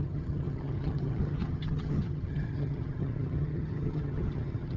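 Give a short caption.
Wind buffeting the microphone of a bicycle-mounted action camera while riding, a loud steady low rumble mixed with tyre noise on asphalt.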